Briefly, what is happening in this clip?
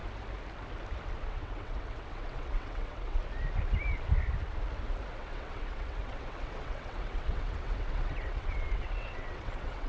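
A shallow river flowing steadily past and lapping over a flat rock ledge, with a low rumble underneath. About four faint, short high chirps come and go through it.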